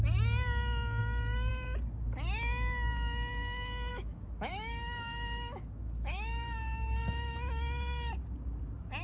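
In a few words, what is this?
cat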